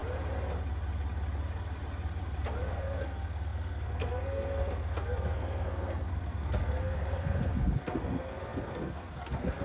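Warn Zeon 12-S Platinum electric winch hauling under heavy load on a doubled line, pulling a rolled Land Rover Discovery 4 back up off its side. It makes a steady low drone that breaks up about seven and a half seconds in, with a short mid-pitched tone repeating every second or so over it.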